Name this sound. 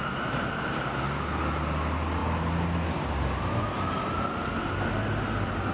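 siren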